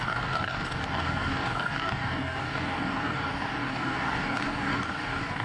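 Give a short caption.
BMW F800GS parallel-twin engine running while riding a gravel track, with wind noise.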